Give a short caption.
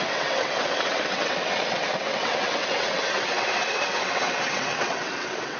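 Freight train cars, covered hoppers and tank cars, rolling past at speed with steel wheels on rail.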